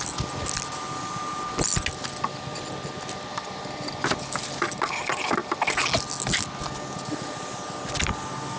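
Aerosol spray paint can being shaken, its mixing ball rattling in irregular runs of clicks, thickest about halfway through.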